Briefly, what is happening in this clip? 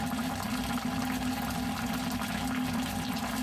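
Ramen broth with dumplings boiling in a glass saucepan: steady bubbling with many small pops, over a steady low hum.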